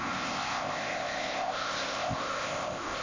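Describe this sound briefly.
Ford Mustang engine held at high revs during a burnout, the rear tyres spinning into clouds of smoke.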